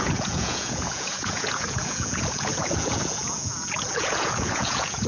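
Shallow water sloshing and splashing irregularly around people wading, with a low rumble of wind on the microphone and a couple of sharp clicks.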